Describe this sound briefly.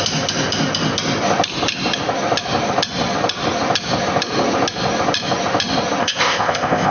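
Hand hammer striking a handled top tool (fuller) held on a red-hot steel bar on the anvil.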